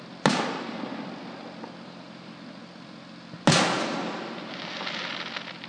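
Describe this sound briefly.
Aerial firework shells bursting overhead.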